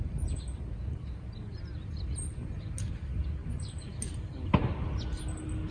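Small birds chirping in short, high calls scattered throughout, over a steady low background rumble. There is one sharp click about three-quarters of the way through.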